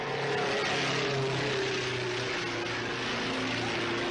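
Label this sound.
race car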